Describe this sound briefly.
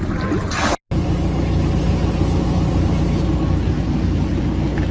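Water sloshing and splashing as a bucket is dipped and emptied. After a short break, a truck engine runs with a steady low hum while a stream of liquid gushes and splatters onto the pavement.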